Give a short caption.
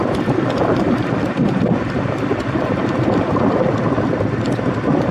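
McDonnell Douglas 369E (MD 500E) helicopter running on the ground, its Allison 250 turboshaft and rotors turning steadily with a loud, fluttering rush. Wind buffets the microphone.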